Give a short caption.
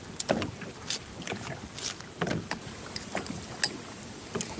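Small waves slapping against a kayak's hull.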